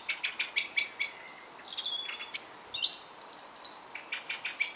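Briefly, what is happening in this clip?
A songbird singing.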